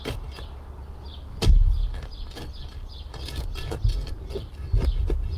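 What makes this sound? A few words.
impacts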